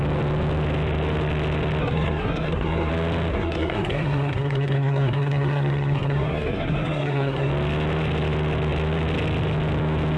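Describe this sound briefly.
Snowmobile engine running loud and steady under way, its pitch dipping and rising a few times with the throttle.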